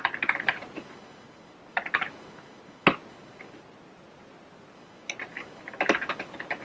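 Computer keyboard typing in three short runs of keystrokes, with a single louder key click a little past two and a half seconds in.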